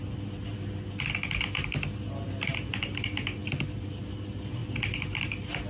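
Typing on a computer keyboard: quick runs of key clicks in several bursts, with short pauses between them.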